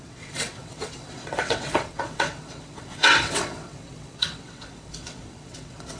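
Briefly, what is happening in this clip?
Hands handling a small overload switch and the plastic base plate of a mixer grinder, pressing the switch into its mount: scattered plastic clicks, taps and rustles.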